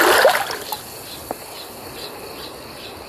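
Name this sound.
fishing reel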